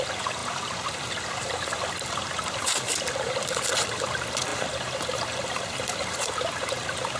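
Gently trickling stream, with sharp crinkles and rips as an adhesive bandage's paper wrapper is peeled open by hand, the loudest about two and a half seconds in.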